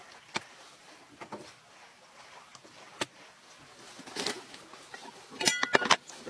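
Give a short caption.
A few isolated light taps and clicks.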